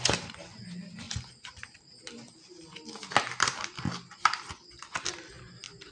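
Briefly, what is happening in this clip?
A plastic courier mailer being torn open by hand and its cardboard box pulled out: irregular crinkling and ripping of plastic and card, coming in bursts.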